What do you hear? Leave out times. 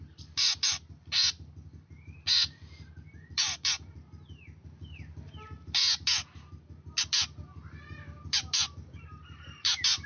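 Black drongo calling: a string of short, sharp, loud notes at irregular intervals.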